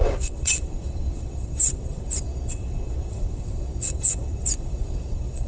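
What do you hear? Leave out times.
Small metal garden hand tools knocking against each other and the soil while dry grass is raked.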